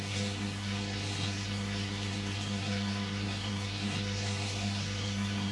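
Steady, unchanging low electrical hum of the mains type, with no other sound over it.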